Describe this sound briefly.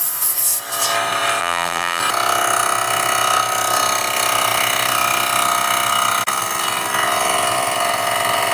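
A 12-volt tire-inflator air compressor running steadily with a motor whine.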